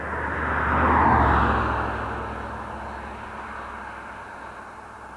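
A car passing close by on the road: its tyre and engine noise swell to a peak about a second in, then fade slowly as it drives away.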